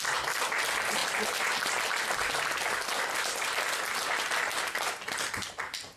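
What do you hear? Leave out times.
Audience applause.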